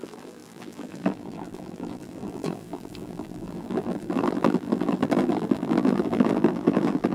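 Footsteps crunching and rustling through dry grass as the model aircraft is carried, an irregular crackle that gets louder about three and a half seconds in.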